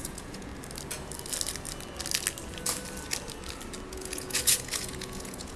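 Foil wrapper of a 2021-22 Panini Spectra basketball hobby pack being torn open and crinkled by hand, in scattered crackles with louder bursts about two and four and a half seconds in and again at the end.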